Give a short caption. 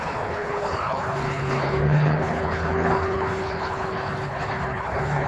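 Radio-controlled model Saab Viggen in flight.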